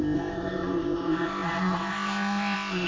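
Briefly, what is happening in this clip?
Small youth dirt bike engines revving as the bikes ride one after another through a muddy woods section.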